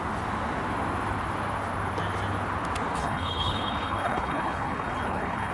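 Steady outdoor background noise with a low hum, and a brief faint high-pitched tone about halfway through.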